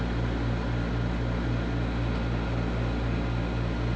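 Heat gun blowing steadily: a constant whirring hum with a faint pulse about four times a second. It is warming a saxophone key cup to melt the shellac under the pad so the pad seats.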